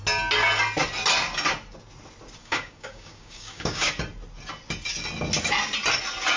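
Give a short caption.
Steel Acrow prop being put up and adjusted: steel tube and fittings clinking and clanking in repeated clusters of small metal knocks.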